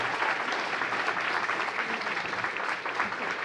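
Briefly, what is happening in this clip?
Audience applauding steadily.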